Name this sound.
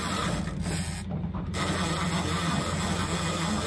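fishing reel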